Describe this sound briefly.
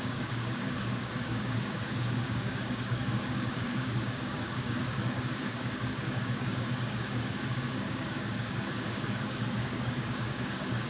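Steady low hum with a faint even hiss: constant background room noise, with no distinct events.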